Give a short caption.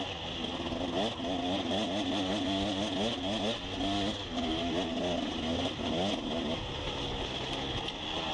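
Off-road enduro motorcycle engine ridden hard over rough ground, its revs rising and falling constantly with the throttle, over a steady hiss, heard close from a camera on the bike.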